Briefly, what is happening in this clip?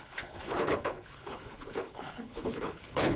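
Metal clattering and rattling as the hood of a 1979 Ford fire truck is handled and lowered.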